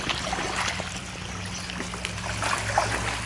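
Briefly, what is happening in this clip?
Water trickling steadily in a fish pond, broken by several small splashes and plops as fish take floating feed pellets at the surface.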